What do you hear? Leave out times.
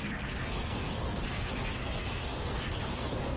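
Loud, steady rush of wind buffeting the microphone of a camera on the deck of a Mini Skeeter land yacht sailing at speed, mixed with the rumble of its wheels rolling over the lakebed.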